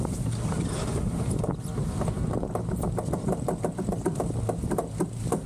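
Wind buffeting the microphone aboard a racing sailboat, a steady low rumble. About halfway through, a quick run of clicks starts, roughly five a second, and lasts about three seconds.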